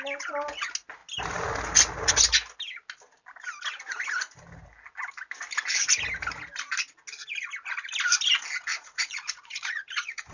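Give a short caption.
Budgerigars chirping and chattering in irregular bursts of high chirps and clicks, with a few louder bursts of noise.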